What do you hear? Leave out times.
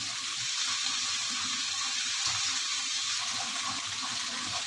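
Cassava and papaya leaves sizzling as they stir-fry in a wok, a steady hiss.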